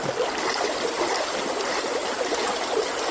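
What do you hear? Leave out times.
Steady rush of running water, like a stream, with a few sharp knocks.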